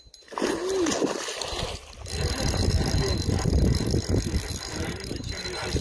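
Spinning reel being wound during the fight with a hooked pike, giving a run of quick clicks, over a low rumble.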